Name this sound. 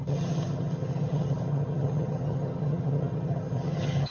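air fryer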